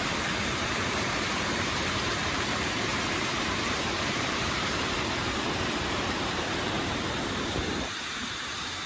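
Waterfall pouring steadily: a dense, unbroken rush of powerful running water. The deep part of the sound thins out for about a second near the end.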